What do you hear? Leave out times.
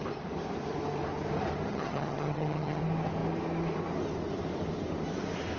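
Heritage electric streetcar, a replica Birney car, running along street track and growing steadily louder as it approaches.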